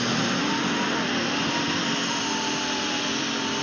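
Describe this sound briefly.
Super stock pulling-tractor engines running at full power with a high turbocharger whistle over the engine note. One tractor pulls hard for about the first two-thirds and fades away.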